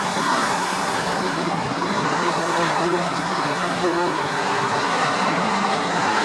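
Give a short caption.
Steady highway traffic noise, with the low hum of vehicle engines running.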